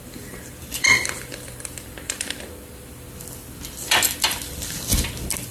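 Chandelier crystal pendants clinking and tapping against each other and their wire hooks as pet birds climb among them. One sharp clink comes about half a second in, then a scatter of lighter clinks and taps in the second half.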